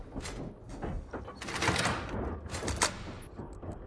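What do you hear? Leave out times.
Mechanical sculpture machine clattering: metal parts knock and slide in swells of rattling noise.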